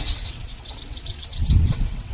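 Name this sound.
pouring rice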